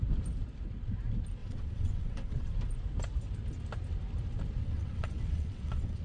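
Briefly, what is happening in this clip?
Inside a car moving slowly on wet pavement in heavy rain: a steady low rumble of the car, with scattered sharp ticks of raindrops striking the windshield and roof.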